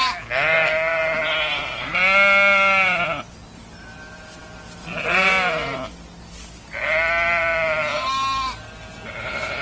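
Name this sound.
sheep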